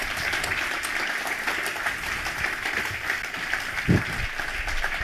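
Audience applauding, many hands clapping steadily, with a brief low voice about three and a half seconds in.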